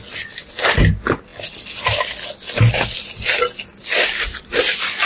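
Clear plastic bag crinkling and rustling as it is handled and pulled off a bathroom scale, with two dull knocks, the louder about two and a half seconds in.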